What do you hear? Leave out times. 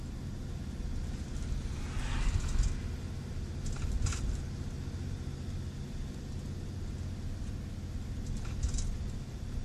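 Inside a motorhome's cab while driving: steady low engine and road rumble, with occasional short knocks and rattles.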